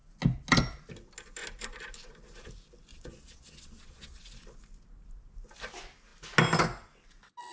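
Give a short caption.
Small metal parts handled and set in the three-jaw chuck of a Vevor 7x14 mini lathe, with a few sharp clunks.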